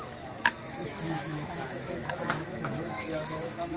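Crickets chirping in a steady, rapid, even pulse, with faint voices in the background and one sharp click a little under half a second in.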